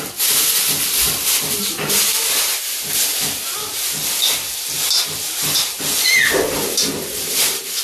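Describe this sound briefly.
Thin plastic bag crinkling and rustling as it is pulled onto a hand as a glove, with short high-pitched calls in the background.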